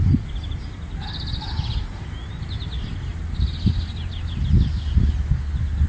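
Songbirds singing in short, fast trills, over a low rumble with a few soft thumps.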